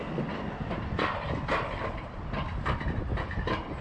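Alpine coaster sled running along its metal rail track: a steady low rumble with repeated clacks from the wheels on the rails.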